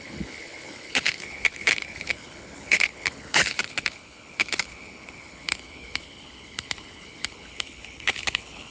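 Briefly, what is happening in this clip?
Hose-end sprayer on a garden hose spraying a steady stream, a continuous hiss as the water hits grass and mulch.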